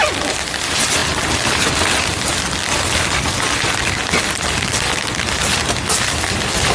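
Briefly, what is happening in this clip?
Heavy canvas tent fabric rustling and crumpling as it is hauled out and spread over gravel, over a steady hiss of light rain.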